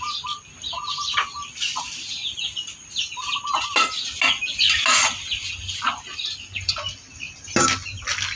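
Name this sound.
ladle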